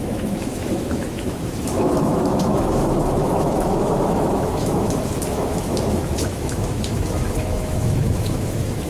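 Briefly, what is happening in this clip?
Steady rain with rolling thunder.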